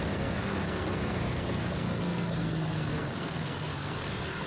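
Motorcycle-and-sidecar engines running steadily, a low even engine drone.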